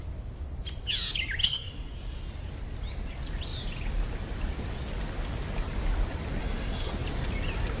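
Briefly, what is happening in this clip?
Woodland birds chirping and singing.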